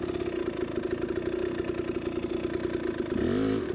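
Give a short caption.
KTM 300 two-stroke dirt bike engine under way at low speed, its pitch rising and falling as the throttle is worked on and off.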